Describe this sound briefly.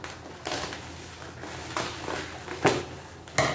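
Plastic wrapping on a potted strawberry seedling rustling and crinkling as it is cut open with scissors.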